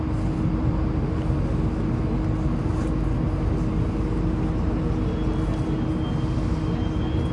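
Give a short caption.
Alstom NS-16 metro train running between stations, heard from inside the driver's cab: a steady rumble of wheels on rail with a constant hum.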